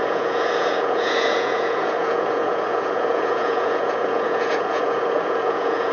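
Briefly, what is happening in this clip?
A steady mechanical hum with a held tone in it, unchanging, with no voice.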